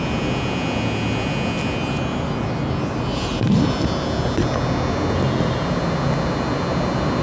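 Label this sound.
room tone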